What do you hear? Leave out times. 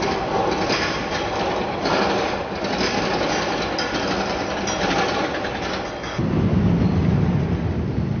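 Steel roller coaster trains running on their track.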